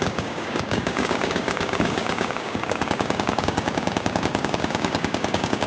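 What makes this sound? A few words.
machine gun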